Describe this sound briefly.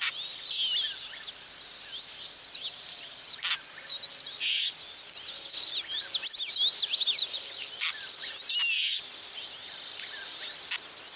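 Jay nestlings begging at the nest: many short, high chirps that rise and fall in pitch, broken by a few brief harsh bursts.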